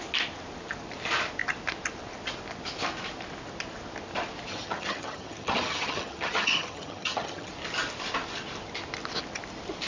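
Ragdoll cat eating dry kibble from a bowl: irregular crisp crunches and chewing clicks, a few louder than the rest.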